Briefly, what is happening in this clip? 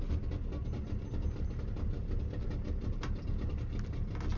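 Wind rumbling on the microphone over a steady motor hum with a few faint held tones.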